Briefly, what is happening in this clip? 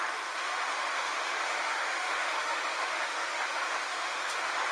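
HF transceiver receiving on SSB with no station answering: a steady hiss of band noise from its speaker, cut off below and above like voice-band audio, with a faint steady tone underneath.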